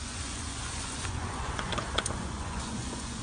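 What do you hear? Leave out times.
Water spraying from a hose nozzle onto the steel subframe under a car, a steady hiss with a few faint ticks, rinsing off degreaser and spilt engine oil.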